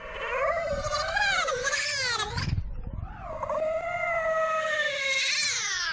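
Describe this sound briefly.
Three long, high-pitched, wavering yowls like a cat's or a wailing baby's, the cries of a monster.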